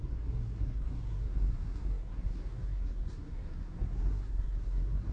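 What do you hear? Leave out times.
In-cabin rumble of a Subaru Forester e-BOXER hybrid crawling along a rutted dirt track: a steady low rumble of tyres and suspension on the rough surface.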